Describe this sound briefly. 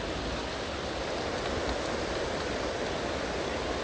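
Shallow, rocky river water running steadily over stones, an even rushing noise with a strong low rumble.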